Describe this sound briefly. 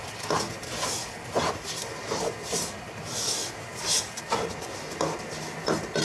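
A spoon stirring grated carrots and sugar in a cooking pot: soft scraping of the mash.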